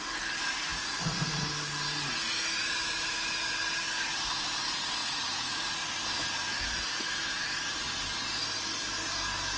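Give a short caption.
Handheld heat gun running steadily, its blown air making a constant hiss as it warms vinyl wrap film.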